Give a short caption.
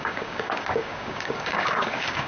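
Sunflower oil poured from a plastic bottle over onions and fish in a plastic container.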